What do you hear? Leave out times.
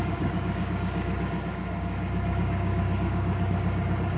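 Narrowboat's diesel engine running steadily while the boat cruises, an even low chug with a faint steady whine above it.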